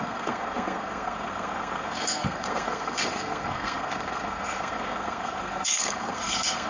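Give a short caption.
A distant off-road vehicle's engine runs steadily at the top of the slope.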